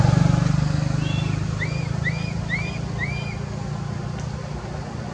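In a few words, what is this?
vehicle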